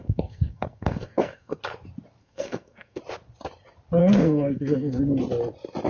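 Footsteps crunching on snow-covered ground, a few steps a second, followed by a man's voice talking in the last two seconds.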